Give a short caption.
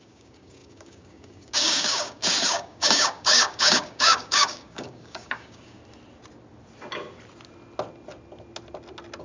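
Cordless drill-driver running Phillips-head screws into the plastic windshield cowl.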